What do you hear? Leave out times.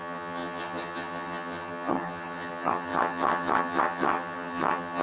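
Chef's knife slicing an onion on a wooden cutting board.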